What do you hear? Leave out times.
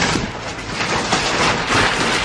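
Thick plastic film being pulled and peeled off a vacuum-compressed mattress: continuous crinkling and rustling.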